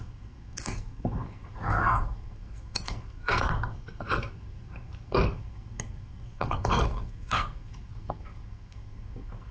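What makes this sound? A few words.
tape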